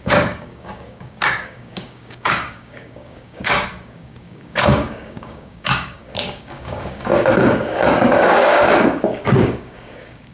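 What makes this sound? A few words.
slime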